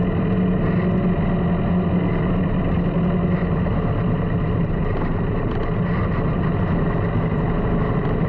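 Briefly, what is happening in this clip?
Sand rail dune buggy's engine running steadily while driving over sand.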